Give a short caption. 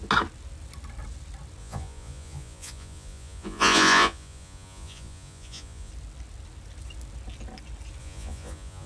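Small handling noises from tying marabou onto a hook at a fly-tying vise.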